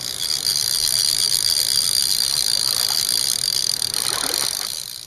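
Steady high-pitched insect chorus, a dense shrill trilling that fades out near the end.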